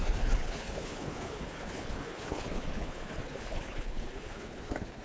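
Surf washing against jetty rocks, a steady wash of water noise, with wind rumbling on the microphone.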